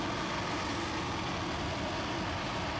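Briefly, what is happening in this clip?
Aerojet Rocketdyne RS-25 liquid-hydrogen/liquid-oxygen rocket engine firing on a test stand.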